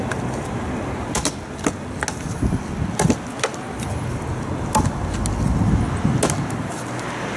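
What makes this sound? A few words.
knife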